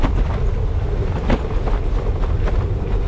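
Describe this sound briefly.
Bicycle riding along a tarmac path, heard from a bike-mounted camera: wind buffeting the microphone and tyre rumble under a steady hum. Occasional short clicks and knocks come through as the bike rolls over bumps.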